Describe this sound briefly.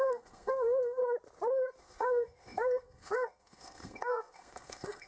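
Spanish hound (sabueso español) baying on a wild boar's scent trail: a quick run of short, arching bays, one or two drawn out a little longer.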